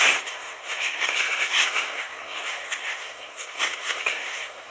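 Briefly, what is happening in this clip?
Plastic snack wrapper crinkling as it is handled.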